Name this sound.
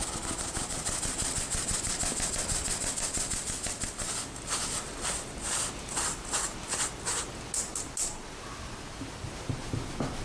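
sieve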